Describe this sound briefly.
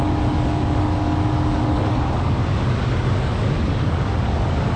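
Kawasaki Vulcan 900 V-twin engine running steadily at highway cruising speed, under loud wind rush on the camera microphone and road rumble.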